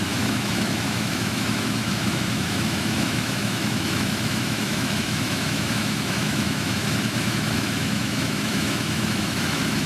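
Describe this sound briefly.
Avro Lancaster's four Rolls-Royce Merlin V12 engines running together on the ground, all four propellers turning, with a steady, unbroken low hum.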